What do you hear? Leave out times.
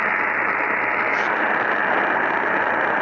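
Radio static hissing from a small radio's speaker.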